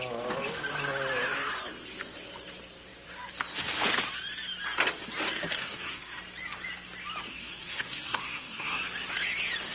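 Laughter trails off, then a sudden loud shriek comes about three and a half seconds in, followed by scattered jungle animal and bird calls.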